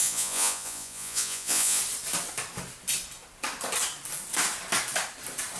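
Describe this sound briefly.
Hands tearing open an Upper Deck hockey card box and its foil packs: short, irregular bursts of tearing, crinkling wrapper and rustling card stock, with a few sharp clicks.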